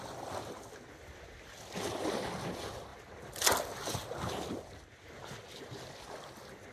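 Small waves washing against the rocks at the foot of a harbour breakwater, with some wind on the microphone. About three seconds in there is one sharp slap or knock, with a few weaker ones just after.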